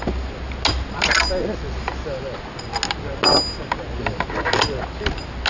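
A handful of sharp metallic clinks scattered over a few seconds, some with a brief ring, the loudest about half a second in: .50-calibre brass cartridges being handled on a wooden shooting bench.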